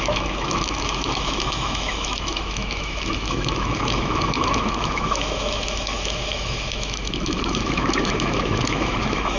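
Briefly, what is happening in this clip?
Underwater sound of a scuba diver's regulator breathing.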